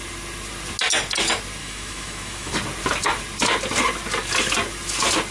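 Kitchen clatter as a small metal dish is handled and set down on a gas stovetop: a sharp clatter of a few knocks about a second in, then a run of lighter clinks and knocks in the second half.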